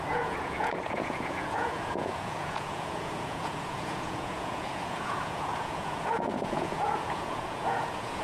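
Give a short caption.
Gloved hands rummaging through compost in a plastic pot, pulling out potatoes, with a few sharp knocks as potatoes are dropped into a plastic seed tray. Breeze hisses on the microphone throughout.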